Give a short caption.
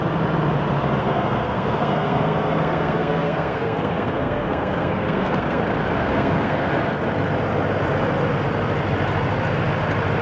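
Volvo FH16 650 timber truck's 16-litre straight-six diesel engine pulling away under a full load of logs. Its revs rise and fall a few times, and it grows louder as it approaches.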